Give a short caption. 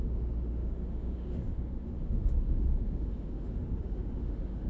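Steady low rumble of a car's engine and tyres on a wet road, heard from inside the cabin.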